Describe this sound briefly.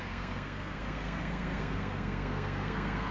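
City bus driving, heard from inside the cabin: a steady engine rumble and road noise, with the engine note rising and falling now and then.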